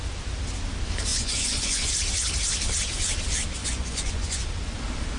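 Hands rolling a small lump of soft clay into a marble-sized ball between the palms: a faint rubbing, busiest in the first half.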